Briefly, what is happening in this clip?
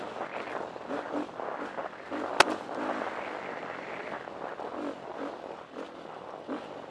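Onboard sound of a KTM 350 EXC-F dirt bike's single-cylinder four-stroke engine, revving up and easing off again and again with the throttle as the bike is ridden.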